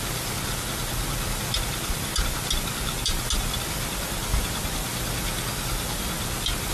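About six short, sharp clicks over a faint steady hiss, most of them in a cluster in the first half and one more near the end.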